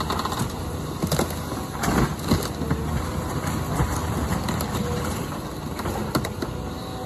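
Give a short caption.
Caterpillar excavator's diesel engine running steadily while it crushes splintering wood debris.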